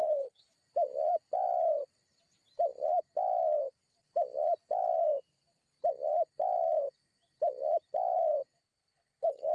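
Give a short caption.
Dove cooing.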